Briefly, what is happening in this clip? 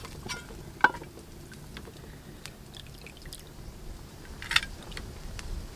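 Hands sloshing and splashing in a small metal tin of water while rinsing shrimp, with water dripping as they are lifted out.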